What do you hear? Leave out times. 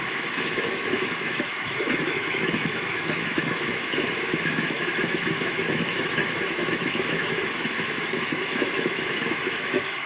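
Water running steadily from a bathroom sink tap, with an uneven splashing texture.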